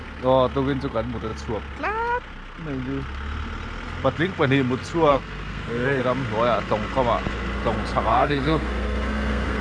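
Men's voices talking, the loudest sound, over a steady low rumble that sets in shortly after the start.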